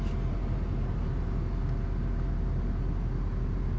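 Diesel locomotive idling, a steady low rumble that does not change.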